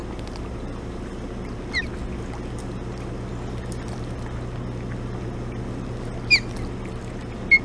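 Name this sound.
osprey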